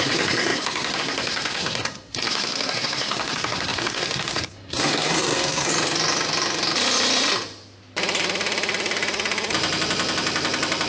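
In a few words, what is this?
impact wrench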